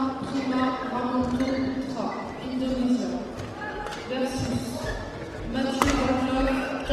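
Indistinct voices in a sports hall, with sharp smacks of badminton rackets hitting the shuttlecock during a rally. The loudest smack comes about six seconds in.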